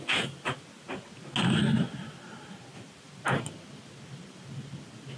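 A few short, sharp clicks and knocks in a small room. The loudest comes about one and a half seconds in and has a brief rough tail.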